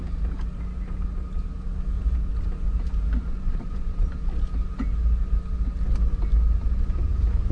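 Vehicle engine running with a steady low rumble and a faint steady hum above it.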